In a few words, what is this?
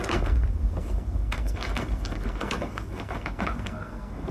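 plastic packaging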